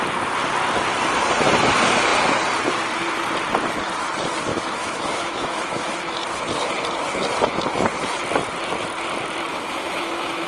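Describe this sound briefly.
Skateboard wheels rolling along a concrete sidewalk: a continuous rolling rumble with sharp clicks as the wheels cross the joints in the pavement.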